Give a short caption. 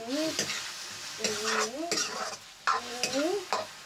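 Metal ladle stirring and scraping mushrooms in a steel wok, with repeated clinks and knocks against the pan over the steady sizzle of the mushrooms frying in oil.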